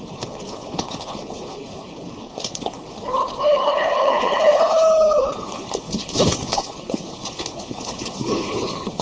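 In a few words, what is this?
rooster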